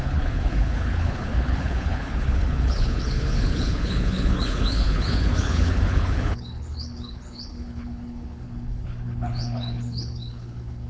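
Roadside ambience: a steady rush of road noise with small birds chirping in quick series. About six seconds in it drops abruptly to a quieter steady hum, with more bird chirps over it.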